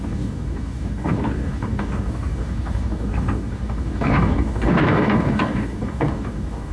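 Low steady rumble of a narrow-gauge wooden passenger carriage being pushed by hand along the rails by a crowd. Indistinct voices from the pushing crowd swell loudest about three and a half to four and a half seconds in.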